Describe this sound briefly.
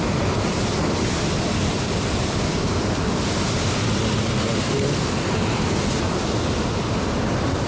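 Creek water rushing over stones, a loud steady rush with no let-up.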